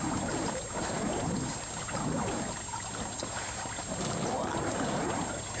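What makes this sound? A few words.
fire poi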